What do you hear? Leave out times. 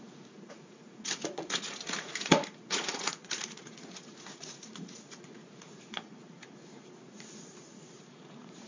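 Crinkling and rustling of plastic LEGO parts bags and paper instruction-booklet pages being handled, in irregular bursts.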